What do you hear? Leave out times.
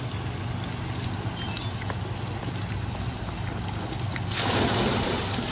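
Kinetic bucket fountain: water trickling and splashing into its basin over a steady low hum.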